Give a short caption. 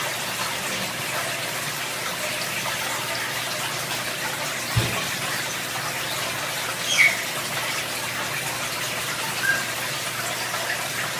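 Aquarium water running and splashing steadily, as from its filter or aeration.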